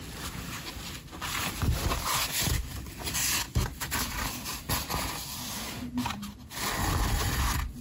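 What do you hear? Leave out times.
Linen thread being drawn through the stitching holes of folded cotton printmaking paper and pulled into kettle stitches at the spine: short rasping pulls and paper rustling, with a few light taps.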